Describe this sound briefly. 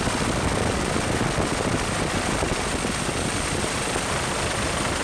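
Helicopter engine and rotor noise heard from aboard the aircraft: a steady rushing drone with a faint high whine.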